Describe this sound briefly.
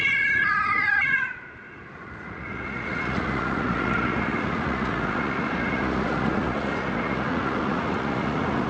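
Emergency vehicles' two-tone sirens alternating between a high and a low note as they pass at speed.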